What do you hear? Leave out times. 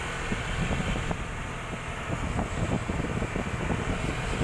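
Wind buffeting the microphone on a moving motorcycle, with the motorcycle's engine humming steadily underneath.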